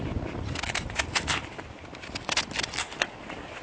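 Irregular crackles and pops from sweet potato cubes cooking with a little water in a cast iron pan on a twig-burning rocket stove, over a low rumble.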